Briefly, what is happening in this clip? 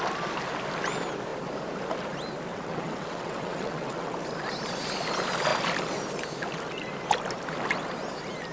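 Steady rush of running water, with a few faint high chirps and small clicks over it.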